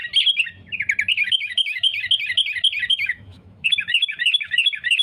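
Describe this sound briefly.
Sooty-headed bulbul (kutilang) singing lively.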